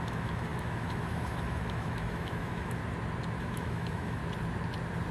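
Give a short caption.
Cat lapping milk from a saucer.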